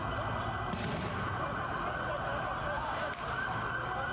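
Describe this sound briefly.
Loud street commotion during a riot, with several sirens warbling rapidly over one another above a constant din.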